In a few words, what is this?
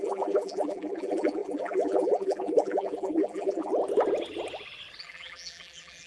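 frog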